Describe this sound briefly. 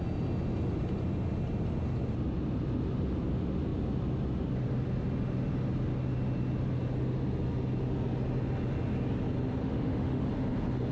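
Small propeller jump plane's engine and propeller droning steadily in the cabin during the climb.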